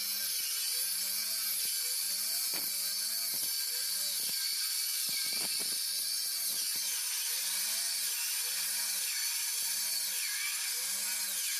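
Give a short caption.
Electric woodworking planer running as a log is pushed across its cutter, the motor's hum sagging in pitch under the load of the cut over a steady cutting hiss.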